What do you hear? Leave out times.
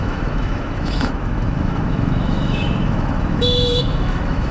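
Vehicle horns honking in short toots, many times over, above the steady noise of a motorcycle riding through road traffic.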